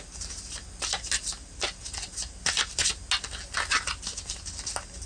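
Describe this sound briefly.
Tarot cards being handled while cards are drawn from the deck: faint, scattered clicks and soft rustles of card against card and the cloth.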